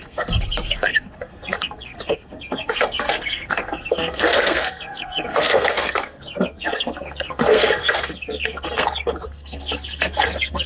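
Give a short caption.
A flock of 55-day-old Silver Laced Wyandotte chickens peeping and clucking continuously.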